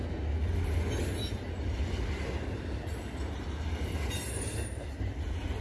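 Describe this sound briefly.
A train rolling past close by.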